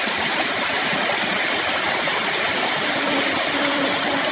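Shallow, rocky stream flowing over stones: a steady wash of running water.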